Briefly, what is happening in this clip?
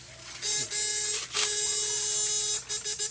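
Homemade backpack electrofishing shocker buzzing as it is switched on and off to stun eels in the water.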